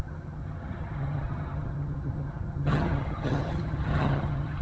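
Steady road and engine rumble heard from inside a moving car, then about three seconds in a loud crash: a car rolling over, with a sharp first impact followed by several more bangs and scrapes as it hits the road.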